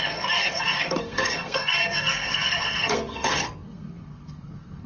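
A metal spoon stirring and scraping a thick chocolate mixture in a stainless steel saucepan, with a few sharp clinks of spoon against the pot. It stops abruptly a little past halfway, leaving faint room noise.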